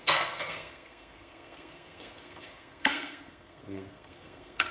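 A metal spoon clanking against the cooking pan while stirring pork adobo in its sauce: three sharp knocks, the loudest about a third of a second in, another about three seconds in and a last one near the end.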